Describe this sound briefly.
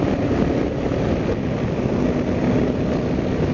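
A vehicle's engine and road noise while driving.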